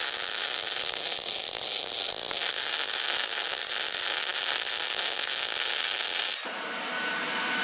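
Wire-feed (MIG) welder arc crackling and hissing steadily while laying a stitch weld on the preheated cast-steel housing of a Superduty Dana 60 axle. The arc cuts off suddenly about six and a half seconds in.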